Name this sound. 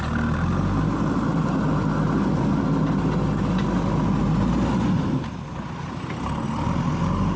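backhoe loader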